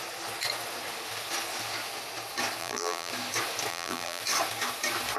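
Spice pastes gently sizzling in hot oil in a karahi. From about two and a half seconds in, a metal spatula stirs them, scraping and clicking against the pan about twice a second.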